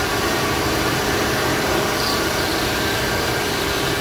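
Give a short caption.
Bridgeport vertical milling machine running, its cutter milling a metal block with a steady hum and whir.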